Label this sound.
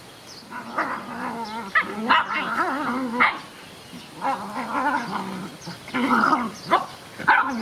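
puppy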